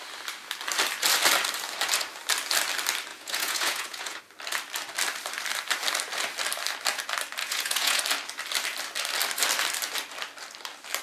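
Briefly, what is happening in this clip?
Plastic compression bags crinkling and rustling as they are handled and pressed around a packed sleeping bag.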